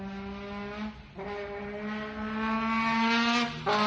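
Trombone played to mimic a motorcycle accelerating through the gears: a held brass note that slides steadily upward, breaks off briefly about a second in and again near the end, and starts lower each time to climb again, like gear changes.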